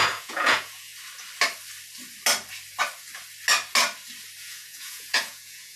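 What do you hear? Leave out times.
Metal spoon clinking and scraping against a metal frying pan at an irregular pace as raw chicken pieces are stirred into curry paste, with a faint sizzle of frying beneath.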